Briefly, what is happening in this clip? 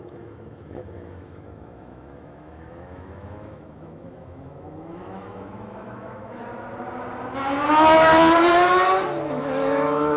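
Motorcycle engines running and repeatedly revving hard as they accelerate, the pitch climbing in several loud surges.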